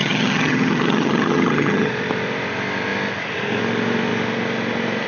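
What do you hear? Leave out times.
Motorcycle engine accelerating.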